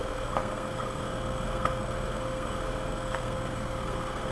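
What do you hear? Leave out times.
Steady hum and hiss of room tone.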